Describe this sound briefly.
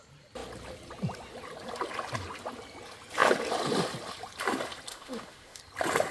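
Shallow muddy pond water splashing and sloshing as people wade through it and drag a seine net.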